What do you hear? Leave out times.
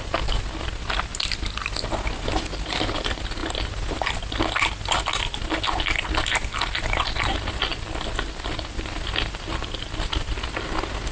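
Close-miked eating sounds: chewing and crunching food, with many short, irregular crisp crunches.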